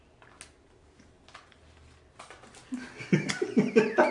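A few faint clicks at first, then a woman and a man break into laughter about three seconds in.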